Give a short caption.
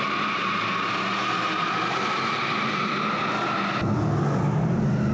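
Drift car tyres squealing in one long, steady slide over the engine.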